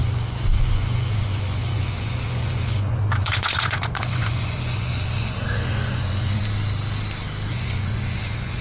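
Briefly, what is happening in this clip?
Aerosol spray paint can spraying black paint through a paper stencil: a steady hiss that stops briefly a few times.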